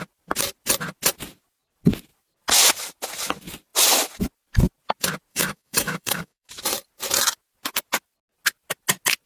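Close-up handling sounds: a string of short, crisp scrapes, clicks and crackles as hands open a pull-tab tin and cut and handle gold-coloured objects, with brief silent gaps between them.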